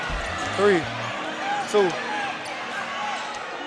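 Game sound from an arena basketball broadcast: a basketball dribbled on a hardwood court, with voices calling out briefly over steady background crowd noise.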